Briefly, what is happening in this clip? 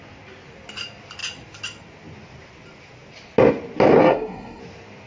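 Kitchenware knocking together while butter is put into a mixing bowl: a few faint ticks.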